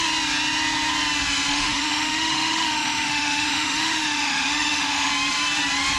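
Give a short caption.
GEPRC Cinelog 35 cinewhoop quadcopter's brushless motors and ducted propellers whining steadily in flight.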